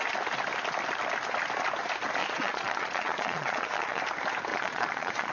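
Wedding guests applauding steadily, a warm round of clapping from many hands.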